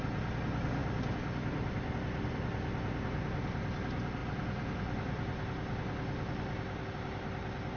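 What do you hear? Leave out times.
Combine harvester running with its separator and cleaning fan engaged, a steady mechanical drone with a low hum, blowing snow and ice chunks out of the cleaning area through the fully closed sieves.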